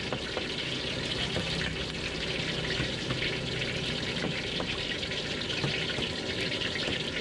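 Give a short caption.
Oil sizzling in a hot wok.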